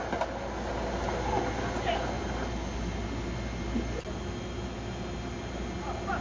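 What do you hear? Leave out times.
Skateboard wheels rolling down a concrete slope under seated riders: a steady rumble with occasional sharp clacks.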